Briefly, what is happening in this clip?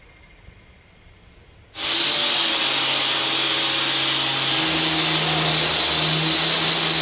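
Handheld electric stone cutter with a diamond blade ripping lengthwise through a 2.5-inch granite strip.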